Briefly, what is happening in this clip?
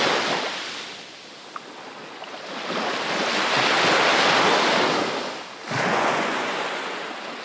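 Gentle sea waves breaking on a sandy beach and washing up the shore.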